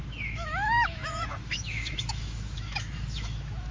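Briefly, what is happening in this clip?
Baby macaque giving short, wavering whimpering cries.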